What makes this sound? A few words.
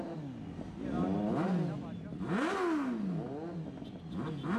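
motorcycle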